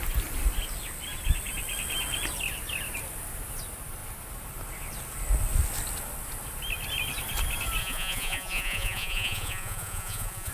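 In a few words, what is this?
bird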